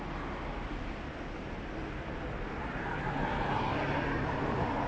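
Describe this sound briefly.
Street traffic noise.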